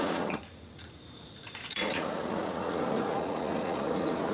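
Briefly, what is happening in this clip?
Handheld butane blow torch on a gas canister burning with a steady rushing hiss.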